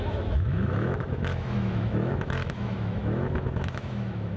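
Audi RS6 Avant's twin-turbo V8 revved three times while stationary, each rise in pitch followed by sharp pops and crackles from the exhaust.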